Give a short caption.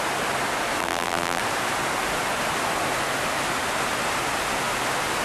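Duf waterfall pouring down a narrow rock cleft: a steady rush of falling water.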